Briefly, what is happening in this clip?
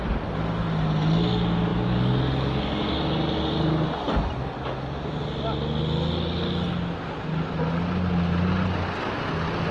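Heavy trucks running close by as they pull through a roadblock, a dense steady engine and road noise, with low voices talking over it during the first two thirds.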